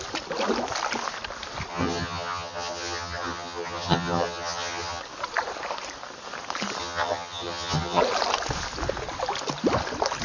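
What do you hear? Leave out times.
Double-bladed paddle stroking a canoe along calm water.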